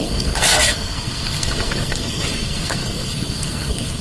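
Portable gas canister stove burner rushing steadily under a pot of hot water, with tongs clicking against the pot and one short scraping rattle about half a second in.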